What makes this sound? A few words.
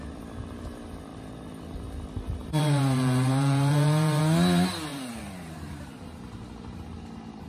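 chainsaw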